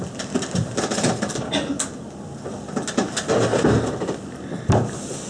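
Handling noises as a water bottle is fetched: rustling and small clicks, then two sharp knocks near the end as the bottle is set down on a table.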